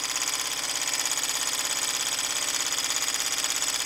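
Homemade beta-type Stirling hot air engine running steadily, with a fast, even, rhythmic mechanical clatter from its crank and linkage. The builder says it is running smooth even though it doesn't sound like it.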